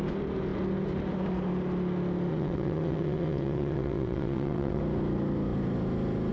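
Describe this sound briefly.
Vehicle engine running under way, its pitch rising and falling as the speed changes, over a steady low rumble.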